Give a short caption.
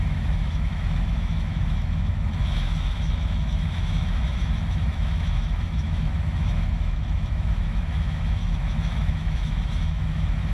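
Steady road and wind noise from a vehicle driving at speed on a paved road, heavy with rumble.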